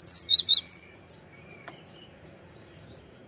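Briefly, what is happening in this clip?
Cinereous tit (gelatik batu) singing.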